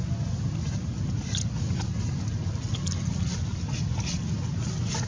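Steady low outdoor rumble, with scattered short, faint clicks and crackles throughout.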